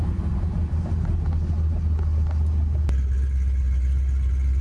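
Steady low rumble inside a moving car's cabin: engine and road noise while driving. A single faint click comes about three seconds in.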